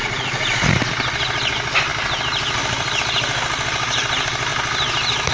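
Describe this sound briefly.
Honeybee colony on its open combs buzzing in a steady, even hum, with many short, high, falling chirps over it.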